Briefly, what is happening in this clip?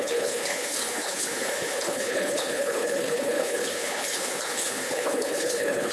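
Noodles and vegetables stir-fried in a wok over a high flame: sizzling, with the metal ladle scraping and knocking against the wok as the noodles are tossed, over a steady hum.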